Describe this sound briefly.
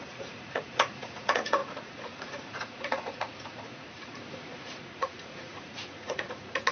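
Irregular clicks and knocks of hard parts tapping together as an aluminium charge pipe is worked by hand into place in an engine bay.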